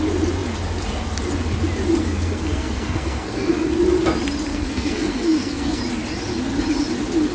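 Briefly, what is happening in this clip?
Pigeons cooing continuously in the background, several calls overlapping.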